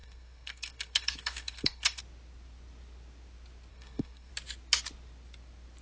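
Computer keyboard keystrokes: a quick run of about a dozen taps about half a second in, then a few separate taps between three and a half and four and a half seconds in.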